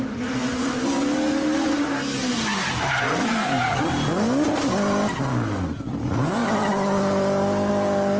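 BMW Compact F2/14 rally car's engine at high revs, dropping and rising rapidly several times as the driver brakes and downshifts through a tight bend, with tyres skidding. It then climbs steadily in pitch as the car accelerates away.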